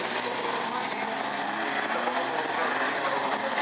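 Engines of banger racing cars running on a dirt track, steady and mixed with the chatter of a crowd of spectators.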